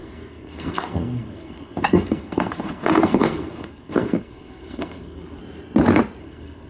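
Cardboard packaging and a laptop power cord being handled: a handful of short knocks, scrapes and rustles as the plug and cable are pushed into a cardboard compartment of the box. The loudest come around one and a half to three seconds in and again about five and a half seconds in.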